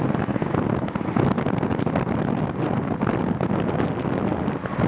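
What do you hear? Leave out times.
Wind buffeting a bicycle's handlebar-mounted camera microphone while riding, a steady rushing noise with frequent crackles and knocks from the ride.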